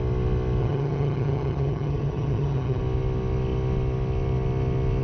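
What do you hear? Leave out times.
Honda Cub's single-cylinder four-stroke engine, fitted with a 56 mm bore and taller 17/36 gearing, accelerating hard from nearly a standstill.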